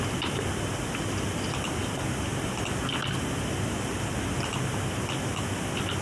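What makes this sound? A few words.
computer keyboard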